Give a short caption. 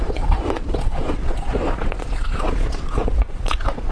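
Frozen passion-fruit ice being bitten and chewed: continuous, irregular crunching and crackling of hard ice between the teeth.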